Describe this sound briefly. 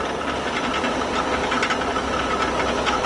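Drill press running, a 3/4-inch Forstner bit boring into a red oak block.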